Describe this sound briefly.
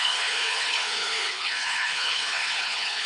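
Electric hand planer shaving yellow cedar.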